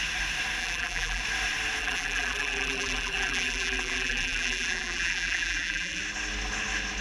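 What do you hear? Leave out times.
2007 Yamaha Attak snowmobile's four-stroke four-cylinder engine running steady at high speed over a loud rushing hiss.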